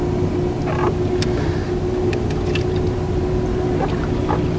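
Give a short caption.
Electric trolling motor on a bass boat running steadily, a low even hum with a steady tone, with a few faint clicks over it.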